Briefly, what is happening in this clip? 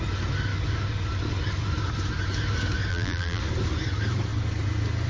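Polaris RZR side-by-side's engine running at a steady low drone, without revving.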